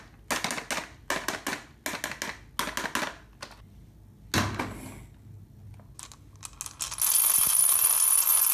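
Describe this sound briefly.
Hard plastic toy dump truck being handled, with short runs of clicks and rattles and a knock as it is set down.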